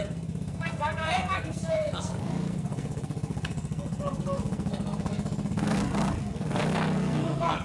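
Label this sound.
scooter engine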